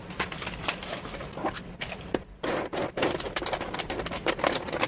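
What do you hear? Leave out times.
Small laser-cut wooden jigsaw pieces clicking and clattering against each other and the table as they are spread out and sorted by hand.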